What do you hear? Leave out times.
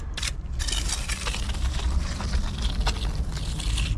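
Steel Marshalltown gauging trowel scraping back and forth across the surface of a wet concrete slab, working the cream up and taking out the tamp marks.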